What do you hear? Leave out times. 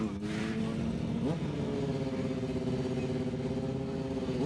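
Sport motorcycle engine revved hard during stunt riding, its pitch climbing and dropping again and again as the throttle is opened and closed.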